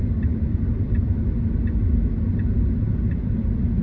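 Steady low road and tyre rumble inside a moving Tesla electric car's cabin, with no engine note. A faint, even ticking, somewhat under two ticks a second, runs over it: the car's turn-signal indicator as it nears the stop-sign intersection.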